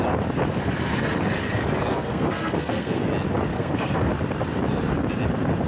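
Road and traffic noise from a vehicle moving along a highway, with gusts of wind buffeting the microphone.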